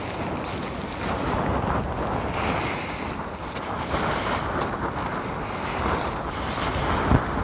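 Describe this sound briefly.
Wind buffeting the microphone in surging gusts.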